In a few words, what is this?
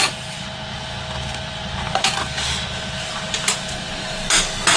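resin cartridge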